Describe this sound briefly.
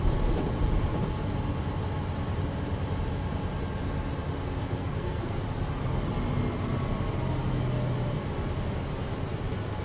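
MAN NG 313 articulated city bus heard from inside on the move.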